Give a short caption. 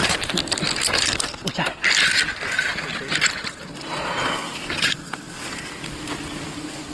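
Irregular knocks, scrapes and rustles of a climber moving against tree bark and branches.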